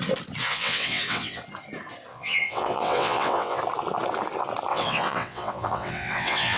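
A steel lid is lifted off a wok of fish curry with a brief clink about two and a half seconds in, followed by the curry bubbling and a steel ladle stirring it, a dense crackling for about three seconds.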